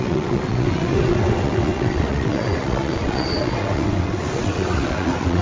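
A JR West 221 series electric train running past a station platform: a steady rumble of wheels and motors, with faint high wheel squeals near the middle and a short hiss about four seconds in.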